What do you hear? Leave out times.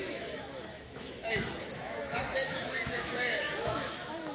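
A basketball dribbled on a hardwood gym floor, its bounces mixed with the shouts and chatter of players and spectators throughout.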